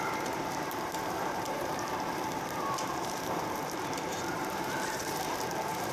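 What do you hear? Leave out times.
Samgyeopsal (pork belly) sizzling steadily on a perforated steel tabletop grill plate, with a few sharp clicks of metal tongs against the plate. A steady faint hum runs underneath.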